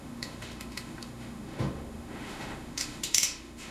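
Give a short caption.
Hard plastic and metal Beyblade parts being picked out of a plastic stadium and handled.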